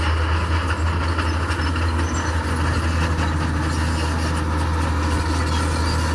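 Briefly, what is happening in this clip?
Komatsu crawler bulldozer's diesel engine running steadily under load, with track and machinery noise.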